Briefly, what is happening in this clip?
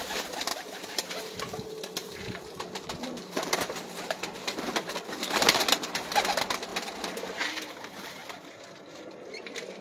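Domestic pigeons cooing in a loft.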